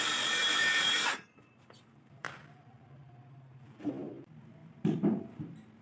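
Handheld circular saw running as it cuts a shallow groove into plywood, stopping abruptly about a second in. Then a click and a couple of soft wooden knocks as the boards are handled.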